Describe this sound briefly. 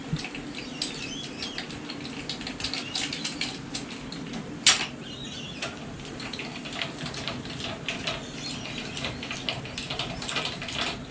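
Ratchet with a 13/16-inch socket clicking quickly as main bearing cap bolts are backed out of a Ford 351 Cleveland V8 block.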